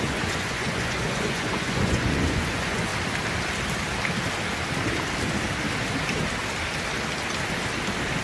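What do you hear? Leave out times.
Heavy rain pouring steadily, with low rumbles of thunder swelling and fading several times.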